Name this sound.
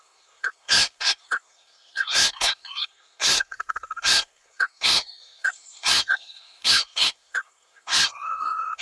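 animal calls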